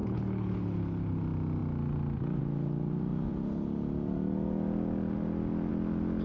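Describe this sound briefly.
QJMotor SRV400 V-twin motorcycle engine running under way. Its note dips and climbs again in pitch several times as the revs rise and fall.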